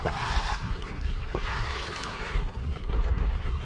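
Wind buffeting the microphone in a steady low rumble, over water sloshing and splashing around legs wading through shallow river water.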